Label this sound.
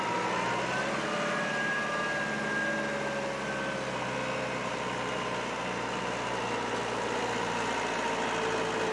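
tractor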